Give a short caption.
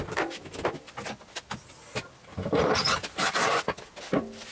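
Workshop handling sounds around an Argo 8x8: a few knocks as its cover is shut, clatter as a floor jack is lowered.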